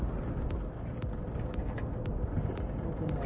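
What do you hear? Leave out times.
Steady low rumble of wind and water around a small open boat, with scattered light clicks and a faint steady hum.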